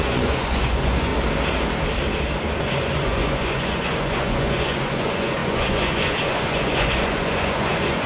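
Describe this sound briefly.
Chevrolet Corsa 2.0 eight-valve four-cylinder engine starting.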